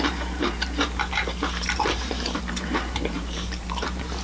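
A person chewing a mouthful of air-fried chicken close to the microphone: many small mouth clicks and crackles, thinning out for the last second or so.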